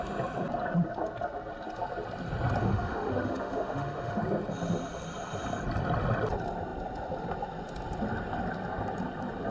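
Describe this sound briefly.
Muffled underwater sound through a dive camera's housing: scuba regulator breathing and gurgling exhaled bubbles.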